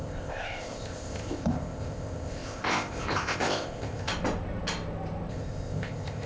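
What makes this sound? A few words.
kitten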